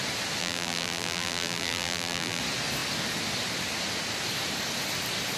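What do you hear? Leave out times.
A metal pot lid and stirring spoon clinking against a cooking pot, a few short clinks scattered through, over the steady rush of running stream water.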